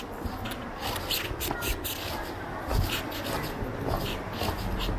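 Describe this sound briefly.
Footsteps and rustling while walking.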